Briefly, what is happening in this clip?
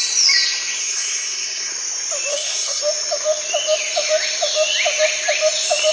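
Several birds calling over a steady, high insect drone.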